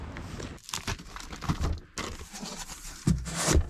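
Cardboard box and plastic wrapping rustling and knocking in irregular bursts as the packaging is handled and opened.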